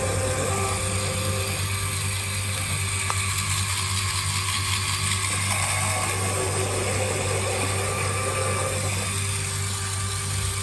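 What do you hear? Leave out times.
A LEGO electric motor running and driving a LEGO Technic CVT gearbox of plastic cones and a rubber band, with a steady whir and a fast rattle of plastic gears and axles.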